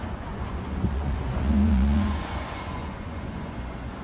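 A motor vehicle's engine passing close by in the street, swelling to its loudest about two seconds in and then fading, over a steady traffic rumble.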